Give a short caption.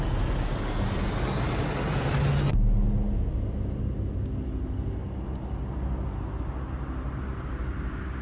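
Dark trailer soundtrack.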